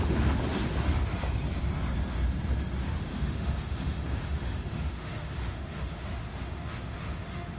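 Freight train rumbling along the rails, the sound steadily dying away as the train moves off.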